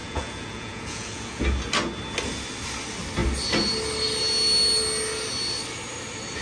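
Scotchman automatic circular cold saw running through its cycle: steady machine noise with several sharp clanks in the middle and a brief steady whine about four seconds in.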